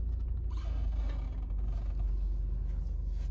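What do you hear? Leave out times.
Car rumble heard from inside the cabin as the car moves slowly, a steady low drone of engine and tyres.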